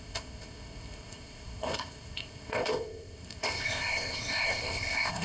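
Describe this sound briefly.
Metal ladle stirring broth in a stainless steel pot, clinking against the pot a few times.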